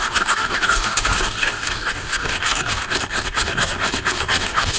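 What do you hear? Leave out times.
Stiff brush scrubbing a round metal stove part in soapy water with rapid back-and-forth strokes.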